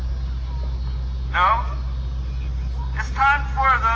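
A man's voice through a megaphone calling out short phrases, once about one and a half seconds in and again near the end, over a steady low rumble.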